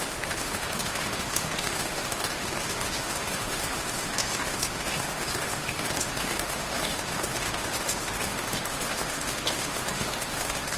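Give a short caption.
Steady rain falling into a shallow puddle on grass: a dense, even patter of drops, with a few louder individual drops now and then.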